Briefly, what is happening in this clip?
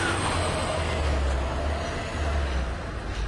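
1996 Volvo WX64 garbage truck's diesel engine idling with a steady low rumble.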